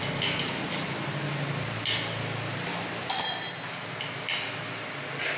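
Small metal parts of a Vinawind ceiling fan's blade fittings clicking and clinking as they are handled: about five separate sharp clicks, the loudest about three seconds in with a brief metallic ring. A faint steady low hum runs underneath.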